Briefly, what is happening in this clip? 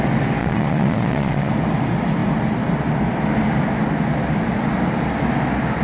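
Steady city traffic noise: cars running along a multi-lane road, with no single vehicle standing out.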